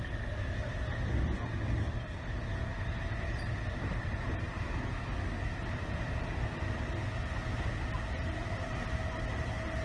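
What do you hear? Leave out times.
Running sound inside an MTR East Rail Line MLR electric train car: steady rumble of the wheels and bogies on the track under a strong traction-motor whine at two steady pitches.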